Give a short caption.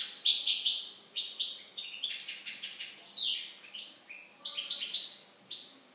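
European goldfinch of the Balkan subspecies (Carduelis carduelis balcanica) singing: quick, high twittering phrases strung together.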